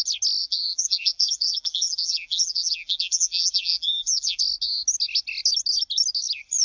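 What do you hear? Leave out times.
Many small birds chirping constantly in a dense, high-pitched chorus.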